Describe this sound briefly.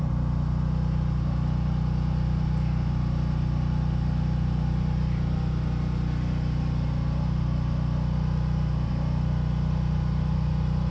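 Steady low drone of an idling engine, unchanging throughout.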